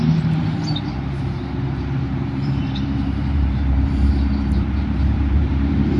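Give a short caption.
Road traffic.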